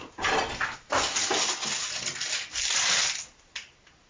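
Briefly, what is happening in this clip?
Food packages being moved about and rummaged through in an open refrigerator.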